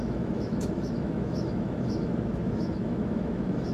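Steady low rumble of vehicle and road noise, with faint high chirps repeating about twice a second.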